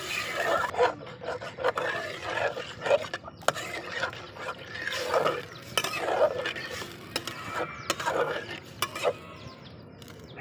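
Long metal spatula stirring and scraping potatoes in simmering curry in an aluminium karai (wok), the metal scraping the pan in repeated strokes roughly once a second.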